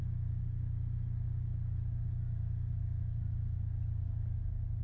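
Off-road utility vehicle running steadily as it drives along a rough dirt road, heard from on board as a constant low rumble with a faint steady drivetrain tone.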